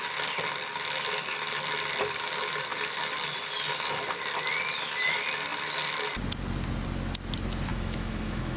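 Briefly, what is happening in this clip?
Bicycles riding along a country road, with a steady outdoor hiss, short high chirps and faint light ticks.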